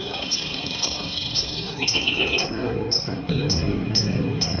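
Young canary singing: fast trills and runs of rapid, repeated high chirps. A steady low hum comes in about three and a half seconds in.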